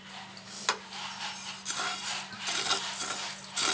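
Wooden spatula stirring whole coriander seeds as they dry-roast in a non-stick frying pan: repeated scraping, rattling strokes starting about a second in, over a steady low hum.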